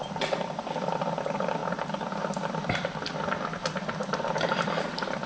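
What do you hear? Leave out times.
Thick tomato-and-zucchini salsa cooking in a stainless-steel pot and being stirred with a wooden spoon: quiet bubbling and squelching with many small pops.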